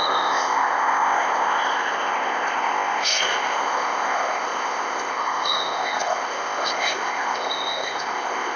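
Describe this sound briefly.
Distant calling of a large migrating flock of birds high overhead, a faint steady chorus of many overlapping calls.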